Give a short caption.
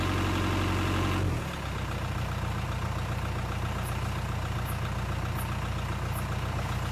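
Modified off-road race 4x4's engine running.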